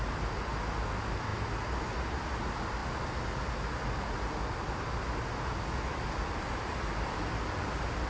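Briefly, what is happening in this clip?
Steady city traffic noise, an even hiss over a low rumble of distant road traffic, with no train passing.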